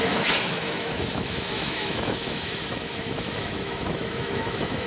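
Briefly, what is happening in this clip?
Bright bar machine with a multi-roll straightener running.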